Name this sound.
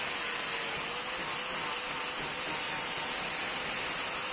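angle grinder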